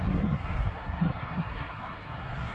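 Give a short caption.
Footsteps on dry, mown grass stubble, with irregular soft thuds, and a low rumble of wind on the microphone.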